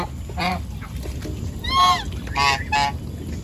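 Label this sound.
goose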